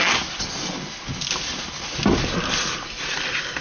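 Two short papery rustles, a loud one at the start and a smaller one about two seconds later, as a paper towel is handled to wipe a water brush clean.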